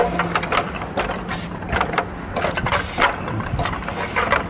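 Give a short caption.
Irregular knocks, clicks and rattles of a cable technician's climbing gear and tools against a wooden utility pole as he climbs it.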